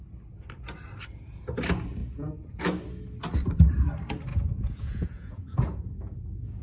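A hotel room door and its latch being worked: a scattered run of sharp clicks and knocks, with a couple of dull thuds about halfway through.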